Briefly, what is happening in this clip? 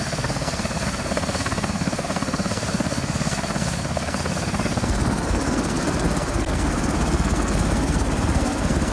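MH-60S Sea Hawk helicopter running on the ground: a loud, steady rotor and turbine-engine noise that changes abruptly several times.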